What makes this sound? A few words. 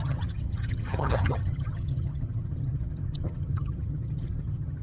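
water splashing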